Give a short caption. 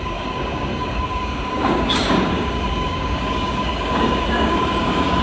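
A Kawasaki R142A subway train approaching the station.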